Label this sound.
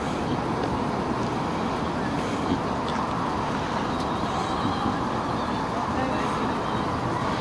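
traffic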